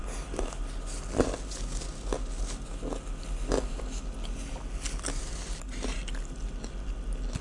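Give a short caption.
Close-miked eating: irregular, sharp crunches as crisp kerupuk crackers and vegetable salad in peanut sauce are bitten and chewed.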